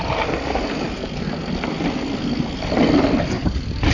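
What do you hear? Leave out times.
Trek Fuel full-suspension mountain bike ridden down a dirt singletrack trail: tyres rolling over the dirt under a steady rushing noise, with frequent knocks and rattles as the bike hits bumps.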